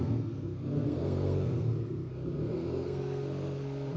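Xtreme 300cc quad bike's oil-cooled engine running just after a self-start, its revs rising and falling a few times as the throttle is blipped.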